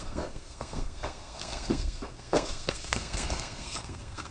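Light, irregular rustles and taps of a man moving and handling sheets of paper.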